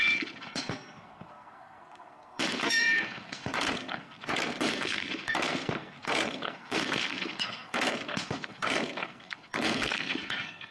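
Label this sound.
rifle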